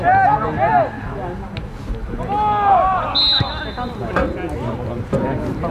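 Players shouting calls across a soccer field, in loud, drawn-out cries, with a short high whistle blast about three and a half seconds in.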